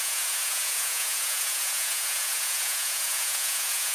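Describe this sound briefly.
Loud, steady hiss of rushing noise with no distinct events, stepping abruptly up and down in level a few times.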